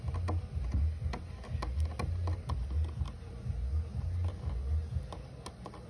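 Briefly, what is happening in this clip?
Handling noise from a handheld phone.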